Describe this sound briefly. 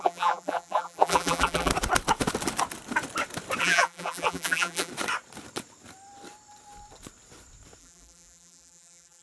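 Slow-growing white broiler chicken clucking and squawking as it is handled.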